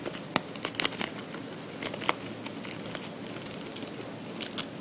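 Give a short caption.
Guinea pig biting and chewing red leaf lettuce.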